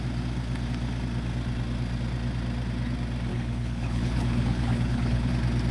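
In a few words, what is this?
pickup truck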